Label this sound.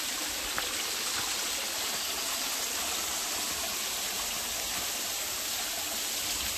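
stream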